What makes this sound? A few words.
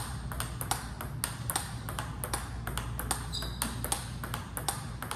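table tennis ball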